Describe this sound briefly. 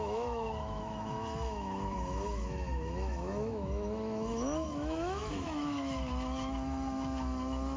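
Kawasaki sport bike engine revved hard and held high through a burnout, its pitch rising and falling over and over as the rear tyre spins and squeals.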